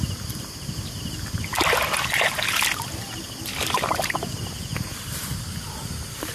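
Shallow water sloshing in short bursts, in a cluster about one and a half seconds in and again about three and a half seconds in, as someone wades in a flooded rice field, over a steady low rumble.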